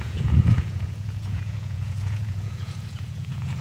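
A calf's hooves stepping over wet pasture grass as it comes closer, over a steady low rumble, with a louder low sound about half a second in.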